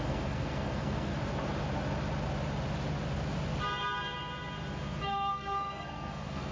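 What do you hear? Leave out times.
BMW M5 F10's twin-turbo V8, tuned to about 750 hp and fitted with an Akrapovic exhaust, idling steadily.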